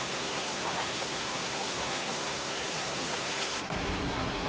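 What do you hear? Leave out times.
Steady rushing of a river's running water.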